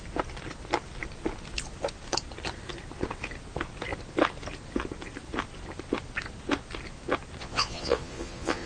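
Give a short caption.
A person chewing raw octopus.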